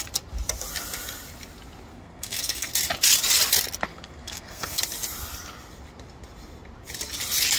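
Steel tape measure being drawn out and handled against timber spars: scattered clicks and rattles of the metal blade and case, busiest from about two and a half to four seconds in.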